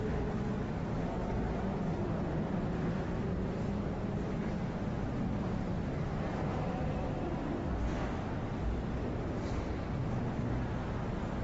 Soundscapes > Indoors
Large Church Nave Ambience - Hallgrimskirkja
Sat inside Hallgrimskirkja in downtown Reykjavik for a while recording with my Tascam X6. There's shuffling, clatter, and walla with a lot of reverberation since the nave is huge with good acoustics. Some gentle compression and limiting applied.
cathedral, clamor, clatter, cough, creak, murmur, people, portacapture, resonance, reykjavik, rustle, shuffling, tascam, voices, x6